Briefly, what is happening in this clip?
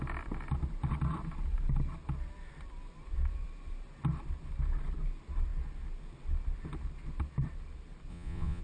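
BMX bike rolling over a packed-dirt track, picked up by a handlebar-mounted camera: a fluctuating low rumble of wind and tyre noise, with rattles and sharp knocks from the bike and mount over the bumps.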